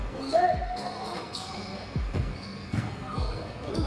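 Basketball bouncing on a hardwood gym floor in a run of dribbles, with short high sneaker squeaks and voices echoing in the gym.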